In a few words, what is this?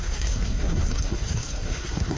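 wind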